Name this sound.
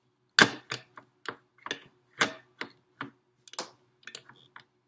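portafilter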